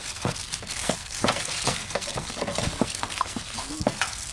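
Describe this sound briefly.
Gloved hands tossing and pressing chicken pieces in a metal tray of dry breadcrumbs: a dense, continuous crunching and crackling of the crumbs, made of many quick clicks.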